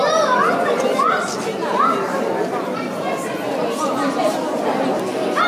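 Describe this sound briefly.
Indistinct chatter of several visitors talking in a large, echoing gallery hall.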